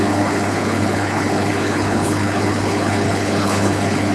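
Steady low electrical hum with a faint hiss from reef aquarium pumps running, with a few faint high ticks.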